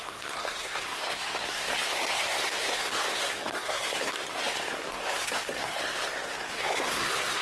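Floodwater swishing and splashing as someone wades through it, about knee deep, swelling louder twice. A sharp click a little under three and a half seconds in.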